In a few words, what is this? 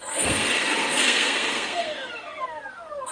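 ducted fan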